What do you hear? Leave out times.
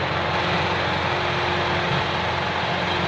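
John Deere 4066R tractor's diesel engine running steadily under load while driving a rear-mounted rotary tiller through soil.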